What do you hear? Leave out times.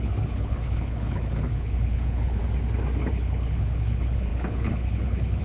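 Miniature railway train on the move, heard from an open carriage behind a small diesel locomotive: a steady low rumble of engine and wheels on the track, with scattered short clicks.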